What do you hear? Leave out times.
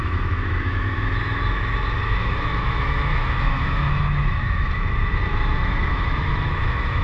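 KTM 1090 Adventure's V-twin engine running while the motorcycle is ridden, under a constant low rumble.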